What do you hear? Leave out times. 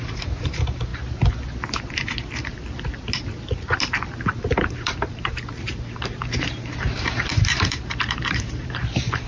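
A cat chewing dry kibble.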